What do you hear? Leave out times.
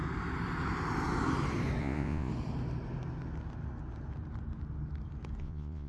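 Audi quattro cars running through the finish of an eighth-mile sprint.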